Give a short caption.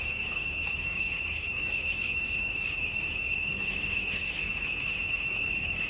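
A steady high-pitched whine holds unbroken throughout. Under it are a few faint scrapes of a knife cutting through fish flesh and along the scales on a wooden board.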